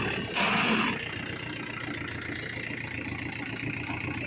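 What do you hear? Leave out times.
Mahindra Yuvo 575 DI tractor engine running as it drives the hydraulic tipper, lifting the loaded trailer bed to dump soil.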